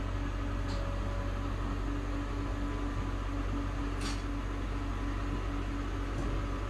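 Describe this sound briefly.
Kale harvester machinery running with a steady mechanical hum and drone.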